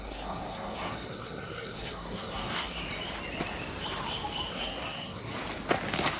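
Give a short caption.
A steady high-pitched insect drone, cricket-like, runs on unbroken.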